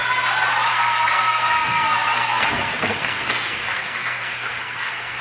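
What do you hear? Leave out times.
Rink audience applauding.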